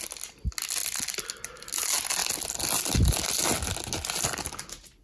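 Foil wrapper of a 1991 Pro Set golf card pack being torn open and crinkled by hand, in spells of crackling that are loudest about one and a half to three and a half seconds in and die away near the end.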